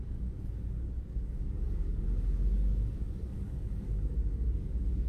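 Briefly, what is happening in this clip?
Steady low rumble of road traffic from a moving vehicle in town, following a dump truck and motorbikes.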